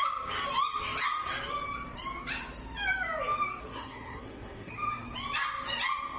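Several cocker spaniel puppies crying at once: many short, overlapping high-pitched calls, many falling in pitch. They thin out around the middle and crowd together again near the end.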